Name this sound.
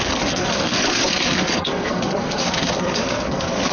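puppy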